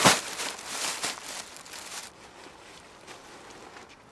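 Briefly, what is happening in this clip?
Footsteps with scattered clicks and knocks at an irregular pace, over a low steady background.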